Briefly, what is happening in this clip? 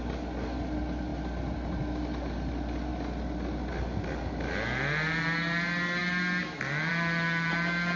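Diesel engines of a mini excavator and dump trucks running steadily at an earth-loading site.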